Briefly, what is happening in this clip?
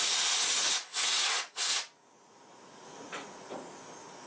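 Compressed air from a shop air blow gun blasting through a lawnmower's plastic carburetor cartridge and jets to clear them of debris.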